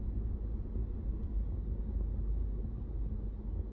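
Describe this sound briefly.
Car cruising at highway speed, heard from inside the cabin: a steady low rumble of road and engine noise with a low hum.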